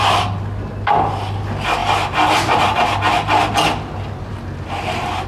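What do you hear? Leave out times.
A plastering tool scraping and rubbing over cement render on a wall, in repeated stretches of strokes with short pauses between them.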